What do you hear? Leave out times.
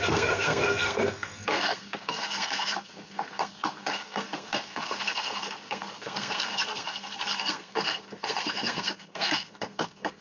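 A spatula stirring and scraping a thick mixture of rice flour and boiling water in a pan, a long run of short, irregular scraping strokes.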